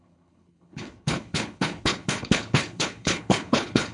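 A hammer lightly tapping a wheel-bearing seal into a steel steering knuckle, just enough to line it up and start it in the bore: one tap, a pause of about a second, then a steady run of about four quick taps a second.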